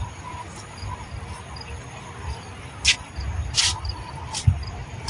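Insects chirping in short, steady repeating notes. Four brief, sharper high-pitched chirps stand out in the second half.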